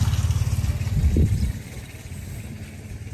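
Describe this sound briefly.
A vehicle engine running with a low, even pulse.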